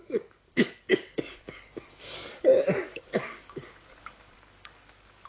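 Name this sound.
cough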